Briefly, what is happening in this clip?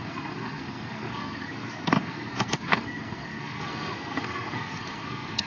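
Cast-iron donkey pump parts knocking and clinking together as a motor end cover is set onto the pump body.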